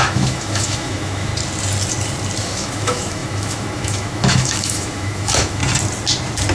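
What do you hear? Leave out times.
Kitchen knife trimming raw chicken thigh on a wooden cutting board: soft, wet cutting and handling of the meat, with a few sharp knocks of the blade on the board.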